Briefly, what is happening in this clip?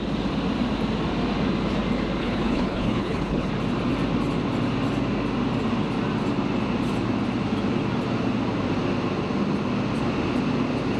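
V/Line diesel locomotive working its passenger train, the engine running steadily under loud rail and wheel noise.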